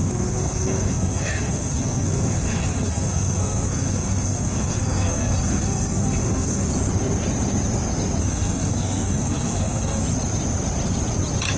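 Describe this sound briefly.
A steady, high-pitched chorus of insects.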